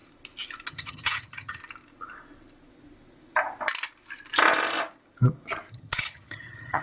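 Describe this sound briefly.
Light clicks and clinks of small TIG torch back caps, black plastic with brass threads, being handled and set back into a clear plastic blister tray.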